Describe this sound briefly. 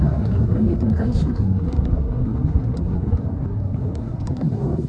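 Inside a moving car: steady low engine and road rumble, with muffled voices faintly under it.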